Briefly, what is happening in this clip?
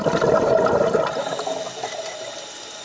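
Scuba diver breathing through a regulator underwater.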